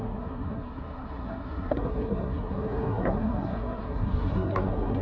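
Sea Foam fuel additive pouring from an upturned can into a car's fuel filler neck, a steady rushing sound, with traffic noise behind it.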